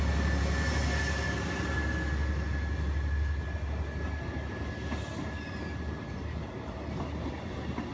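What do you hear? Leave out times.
FS D445 diesel locomotive running under power as it approaches and passes.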